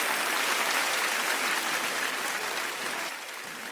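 Audience applauding, fading away over the last second or so.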